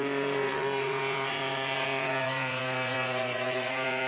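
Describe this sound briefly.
Angle grinder motor running with a steady whine while its cylindrical attachment works a groove into a pine board.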